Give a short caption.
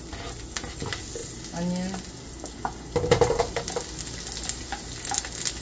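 Sliced ginger and onion sizzling in hot olive oil in a nonstick pan: a steady frying hiss, with the spatula scraping and tapping against the pan as the pieces are stirred.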